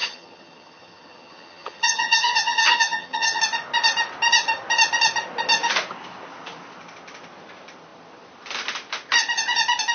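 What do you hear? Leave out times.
A squeaky plush toy squeezed over and over in quick runs of steady, high squeaks.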